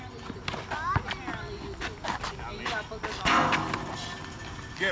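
A basketball bouncing on an outdoor asphalt court: a few single heavy thuds a second or more apart, the loudest about four and a half seconds in. Men's voices call out and talk between the bounces.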